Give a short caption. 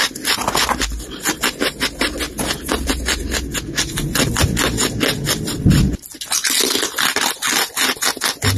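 Lump charcoal being bitten and chewed.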